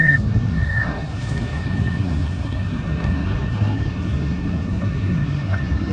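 Grey francolin giving two short, high whistled call notes near the start, the first one loud, with a couple of faint brief notes near the end. A steady wind rumble on the microphone runs under it.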